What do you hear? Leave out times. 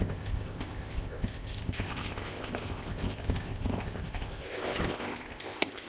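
Mountain bike riding over a gravel and dirt track, with wind buffeting the camera microphone, a low rumble from the tyres and frame, and scattered clicks and rattles from the bike.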